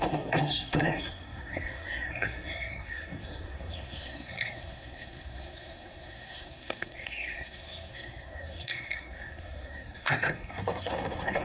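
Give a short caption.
Wooden pestle knocking and grinding in a wooden mortar.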